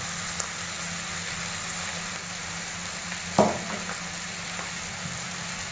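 Goat head meat sizzling in oil in an aluminium kadai as a thick ground masala paste is scooped in on top. A steady frying hiss, with a sharp knock about three and a half seconds in and a couple more near the end.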